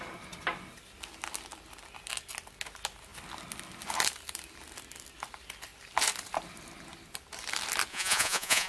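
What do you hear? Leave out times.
Clear plastic packaging of a gasket set crinkling and crackling as gloved hands work at it and pry it open with a screwdriver, in irregular small clicks and rustles.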